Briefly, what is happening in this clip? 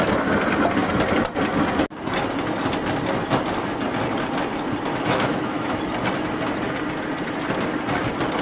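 Water-well drilling rig running, a loud, steady mechanical clatter with a faint hum beneath it, broken by three very short dips.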